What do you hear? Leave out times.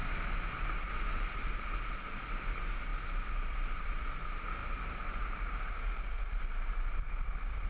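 Wind buffeting the camera microphone as a downhill trike rolls fast down an asphalt road, with the rumble of its wheels on the pavement.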